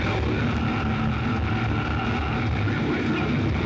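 Heavy metal band playing live, loud and steady: a distorted guitar chord held and ringing out as a continuous drone, with no clear drum beat.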